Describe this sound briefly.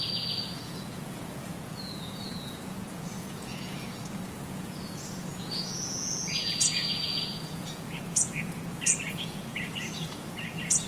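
Birds singing and chirping.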